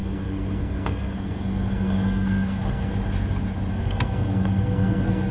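A motor vehicle engine running steadily, a low hum that grows slightly louder, with a couple of sharp clicks of a screwdriver against the fog light's plastic surround.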